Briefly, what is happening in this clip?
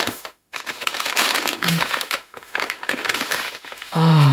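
Gift-wrapping paper being crinkled and torn by hand as a taped present is unwrapped: a continuous run of irregular rustles and short rips.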